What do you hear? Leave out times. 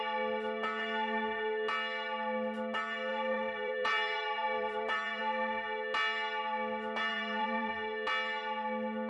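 Two swinging bronze church bells, of about 450 kg and 380 kg, ringing together at full swing, heard close up in the belfry.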